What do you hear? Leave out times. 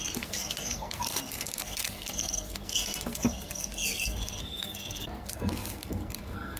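Plastic candy-bar wrappers crinkling and crackling as they are handled and turned over. Short high chirps sound in the background.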